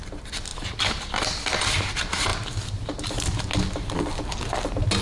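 Paper banknotes rustling and a clear plastic binder pocket crinkling as bills are slid in and smoothed flat by hand: a run of irregular, crisp clicks and rustles.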